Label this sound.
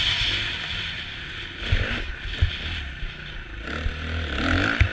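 dirt bike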